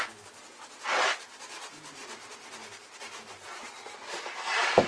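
Fine limestone ballast shaken out of a plastic shaker bottle onto a model railroad layout: three short hissing bursts of falling grit, then a sharp tap near the end.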